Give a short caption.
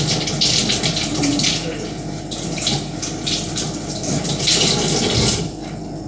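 Kitchen tap running into a sink, the water splashing unevenly as things are rinsed under it.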